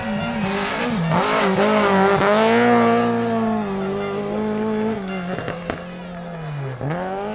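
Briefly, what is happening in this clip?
Lada saloon rally car's engine revving hard through a bend.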